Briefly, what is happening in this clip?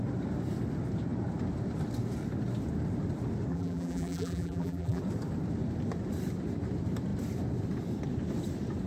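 Escalator running steadily: a continuous low mechanical hum and rumble, with a few faint clicks.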